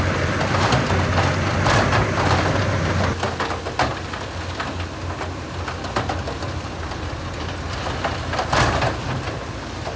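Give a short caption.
Heavy diesel earthmoving machine running, a steady low engine drone with scattered metal clanks and knocks.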